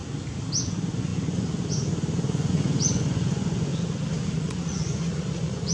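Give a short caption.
Outdoor ambience.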